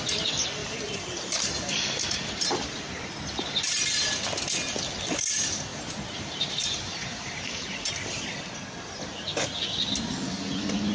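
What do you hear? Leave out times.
Birds chirping and calling on and off.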